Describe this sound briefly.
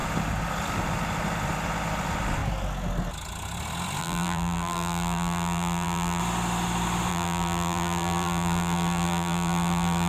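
Sonalika tractor's diesel engine running under load as it tows a loaded trailer through deep mud. The steady engine note shifts pitch abruptly several times.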